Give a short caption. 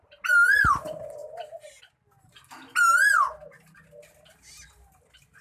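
Plum-headed parakeet calls.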